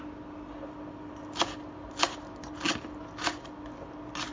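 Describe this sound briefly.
A wide-bladed kitchen knife chopping kimchi on a plastic cutting board.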